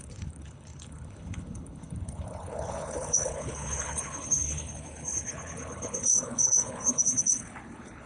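A steady high-pitched squeal starts about three seconds in and cuts off near the end, with sharp spikes on it: the bike's brakes squealing as it slows to a stop at the street, over road and traffic noise.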